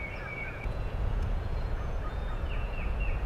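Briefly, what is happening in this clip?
Wild turkey gobbling in the distance from its roost, over gusty wind on the microphone.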